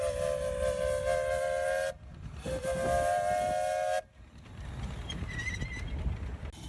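Steam whistle blown in two long blasts, each a chord of several notes sounding together, the first a little longer than the second.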